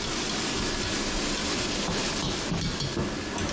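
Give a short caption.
Food sizzling in a hot wok.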